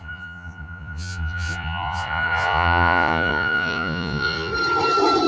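Twin-engine Ryanair jet airliner's engines at takeoff power as it lifts off and climbs past. The rumble grows louder from about one and a half seconds in, over a thin engine whine that slowly falls in pitch.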